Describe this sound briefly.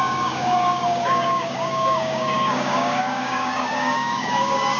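Fire engine sirens heard from inside the cab on an emergency response.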